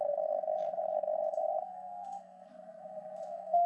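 Shortwave receiver audio from a software-defined radio tuned in the 30-metre amateur band. A chopped, buzzy signal at one pitch stops about two seconds in and the level dips while the frequency is retuned. After a sharp click just before four seconds, a clean Morse code tone starts keying on and off.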